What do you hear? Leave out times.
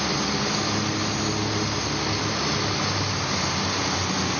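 The boat's twin Scania 12-litre six-cylinder diesel engines running steadily under way, a deep even drone over a constant rushing hiss.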